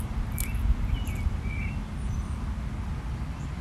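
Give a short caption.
Outdoor ambience.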